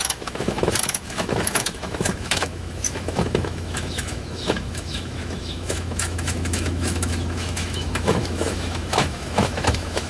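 Irregular metallic clicks and clinks of a 10 mm wrench working the screws that hold a DVD player unit in place, over a low steady hum.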